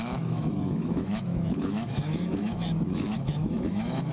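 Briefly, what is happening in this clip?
Modified car engines revved hard again and again, the pitch rising and falling, with rapid crackling and popping from the exhausts. Flames from the tailpipes show unburnt fuel igniting in the exhaust.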